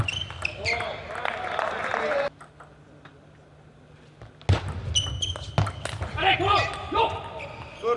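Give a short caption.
Table tennis play in a large, echoing hall: sharp cracks of the ball off bats and table, squeaks of rubber-soled shoes on the court floor, and a player's shouts. It comes in two bursts of play.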